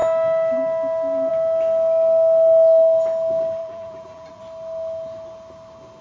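A single bell-like metal note is struck once and keeps ringing. The higher overtones die away within about two seconds. The main tone swells to its loudest about three seconds in, fades, and swells once more near the end.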